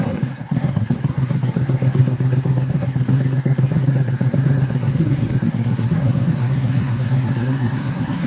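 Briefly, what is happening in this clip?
2009 Triumph Speedmaster's 865 cc parallel-twin running through stock pipes with bored-out baffles, revved up and down several times.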